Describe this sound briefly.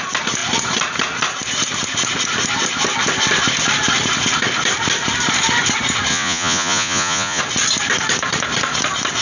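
Hand hammer striking a red-hot steel hoe blank on an anvil.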